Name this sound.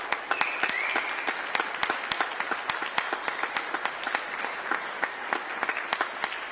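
audience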